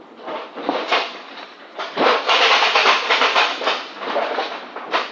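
Irregular rustling and scraping from load handling in a van's curtain-sided cargo box, loudest in the middle, with one sharp click about two and a half seconds in.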